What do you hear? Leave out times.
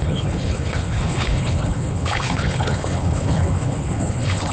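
Handfuls of cooked rice bait thrown onto still canal water, each throw landing with a short splash and patter, about half a dozen throws spread through the stretch, over a steady outdoor background rumble.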